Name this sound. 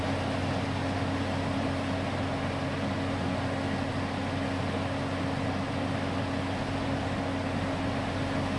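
diesel engine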